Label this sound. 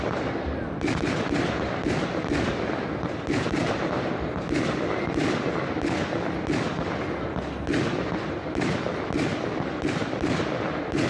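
fireworks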